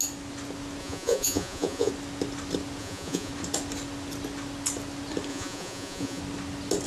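Small, sharp metallic clicks and ticks at irregular intervals, made by a fine steel tool against the metal parts of a Rolleiflex Automat camera body while a tiny return spring is hooked over its post. A steady low hum runs underneath.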